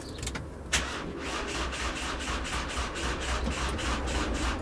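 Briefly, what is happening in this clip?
A VW T6 van's starter motor slowly cranking the engine without it starting, on a flat battery of about 11.5 volts.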